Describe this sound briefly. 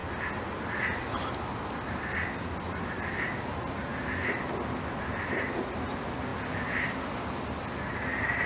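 Night insects calling: a cricket trilling steadily on one high pitch throughout.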